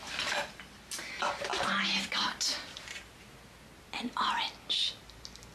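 Hands rummaging in a felt bag, with small wooden toys knocking and clacking against each other in short scattered clicks, and a few soft murmured or breathy voice sounds in between.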